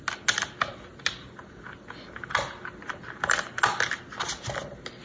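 A small flathead screwdriver backing screws out of the plastic housing of a Cra-z-Art spin art machine: irregular light clicks and ticks of metal against plastic, with a few sharper clicks past the middle.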